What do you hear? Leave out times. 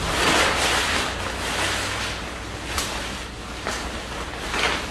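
Nylon fabric of a pop-up privacy tent rustling and swishing as it is unfolded and springs open. A few sharp knocks come from the frame as it pops out.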